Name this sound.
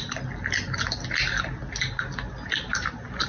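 skin patting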